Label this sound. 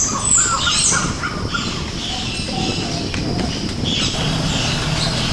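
birds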